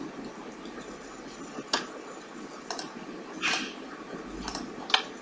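Computer mouse button clicking: about half a dozen sharp clicks at irregular intervals from about two seconds in, over faint room hiss.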